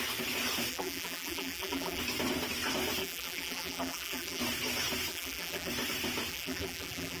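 Onion and ground-spice masala sizzling in hot oil in a metal kadai while a spatula stirs and scrapes it, with many short scraping clicks over a steady frying hiss; the masala is being sautéed (kosha) after the spice powders went in.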